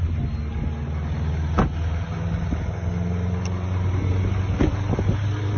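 Chevrolet 3500 pickup truck's engine idling steadily, with a low, even hum. A couple of sharp knocks come at about one and a half and four and a half seconds in.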